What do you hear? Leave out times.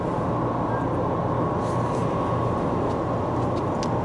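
A steady low mechanical drone with a few constant hum tones, unchanging in level throughout.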